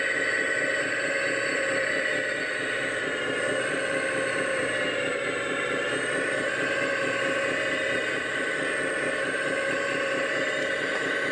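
Radio-controlled scale Hitachi Zaxis 330 excavator running as it works its boom and bucket: a steady mechanical whine over an even, rhythmic chugging, the pitch dipping briefly about halfway through.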